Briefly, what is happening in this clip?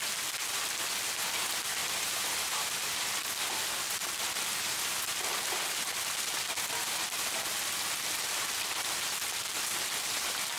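Soft rain ambience.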